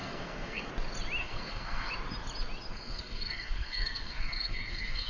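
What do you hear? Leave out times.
Countryside ambience: insects trilling steadily.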